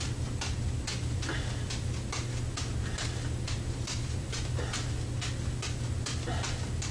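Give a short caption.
Two juggling balls being caught and thrown in one hand.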